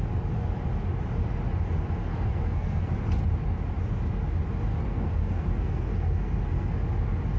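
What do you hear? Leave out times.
Steady low rumble of a car driving at motorway speed, engine and tyre noise heard from inside the cabin.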